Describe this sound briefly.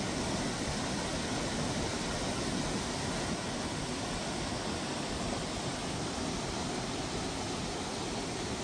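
Small waterfall on a rain-swollen mountain stream: white water pouring over rocks in a loud, steady rush.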